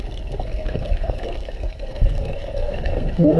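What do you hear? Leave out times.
Seawater sloshing and gurgling close around the camera, with a steady low rumble and scattered sharp clicks.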